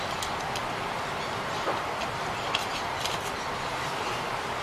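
A few faint, irregular light clicks as small laser-cut 3 mm MDF pieces are pressed out of their sheet with a small screwdriver, over a steady low hiss.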